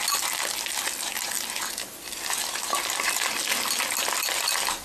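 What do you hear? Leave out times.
Metal balloon whisk beating raw eggs and grated Parmesan in a glass bowl: a wet stirring sound with quick, irregular clicks of the wires against the glass, as the mixture is worked into a thick carbonara egg-and-cheese paste.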